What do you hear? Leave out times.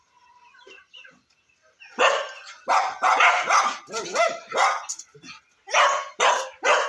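Dogs barking in quick runs of short barks.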